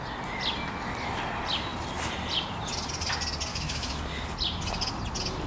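Garden birdsong: a small bird repeating a short, falling chirp about once a second, with a run of higher twitters in the middle, over a steady low rumble.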